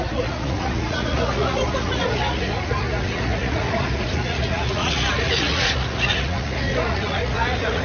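Ferry engine droning steadily with a constant low hum, under the babble of many passengers' voices.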